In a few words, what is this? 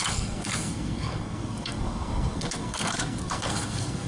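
muffler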